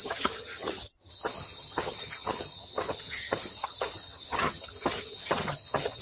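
Steady, high insect chorus, with scattered light clicks; the sound cuts out for a moment about a second in.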